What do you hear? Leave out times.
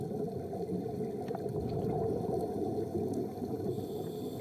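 Underwater sound of a scuba diver breathing through a regulator: a low bubbling rumble of exhaled bubbles that swells and fades.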